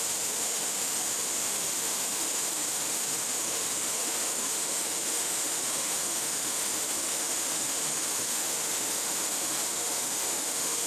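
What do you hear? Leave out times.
Sheetfed offset printing press running: a steady, even mechanical rush with a strong hiss and faint hums, unchanging throughout.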